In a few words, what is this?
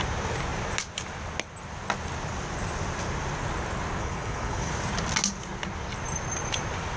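vehicle engine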